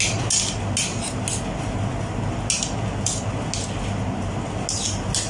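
Metal fork and spoon clinking together as mashed potato is scraped off the spoon onto a steel baking tray. The clicks are light and sharp, about a dozen of them in irregular clusters.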